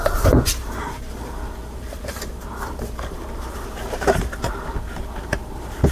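Paper coloring books being handled and leafed through: a few soft knocks, the sharpest about half a second in and another near the end, over a faint hiss.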